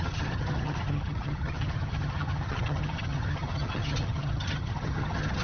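Steady low rumble in the cab of the 15-inch gauge steam locomotive Northern Chief running along the line, with a light hiss over it and a few short sharp knocks.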